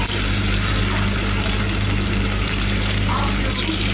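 Battered chicken pieces frying in hot oil in a pan: a steady sizzle with small crackles, over a low steady hum.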